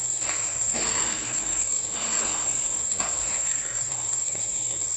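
Steady high-pitched drone of forest insects, with three short rushes of noise, each about half a second to a second long, in the first three seconds.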